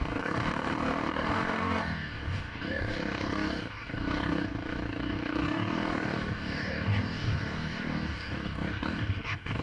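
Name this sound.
dirt bike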